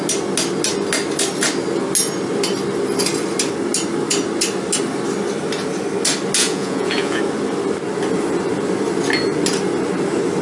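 Hand hammer striking hot mild steel on an anvil: a quick run of blows about three a second for roughly five seconds, then scattered single strikes. A steady low rush from the running gas forge lies underneath.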